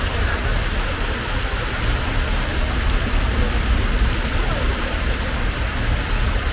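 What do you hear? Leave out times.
Steady outdoor background noise with a deep low rumble and an even hiss, without distinct events.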